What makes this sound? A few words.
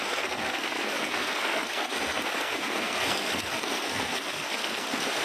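rain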